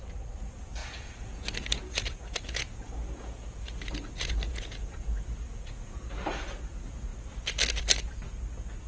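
3x3 puzzle cube being turned by hand: quick runs of plastic clicks as its layers snap round, in several short bursts with pauses between.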